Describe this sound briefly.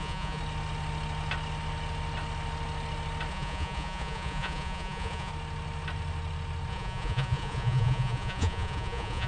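Electric hydraulic pump motor of a car lift running steadily as the car is raised.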